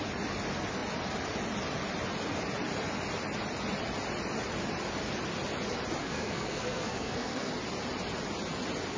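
Muddy floodwater rushing fast down a flooded street, a steady loud wash of turbulent water with no breaks.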